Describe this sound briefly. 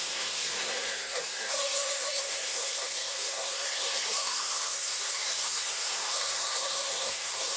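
Angle grinder fitted with a sanding disc, running and sanding end-grain softwood blocks with a steady whine and a hiss from the disc on the wood.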